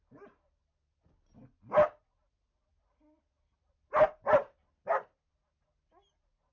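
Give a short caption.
Collie-type dog barking, recorded in a studio: about eight short single barks, some in quick pairs, with silence between them.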